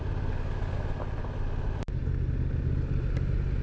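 Steady low engine and road noise of a vehicle driving along a muddy dirt road. The sound cuts out for an instant about halfway through.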